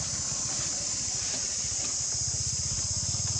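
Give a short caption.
Steady high-pitched drone of an insect chorus, unbroken throughout, over a low steady murmur.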